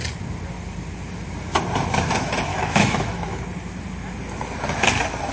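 Skateboard riding a vert halfpipe: a sharp clack about one and a half seconds in, then wheels rolling and clattering on the ramp, with another clack near the end, over a steady low rumble.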